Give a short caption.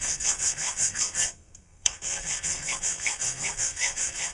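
Hand file rasping across a small piece of brass held in a vise, in quick, even, repeated strokes.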